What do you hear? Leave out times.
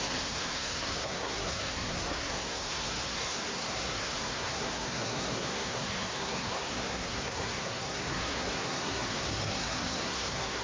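Steady rushing noise of ocean waves and wind blowing through palm trees on a beach in stormy weather.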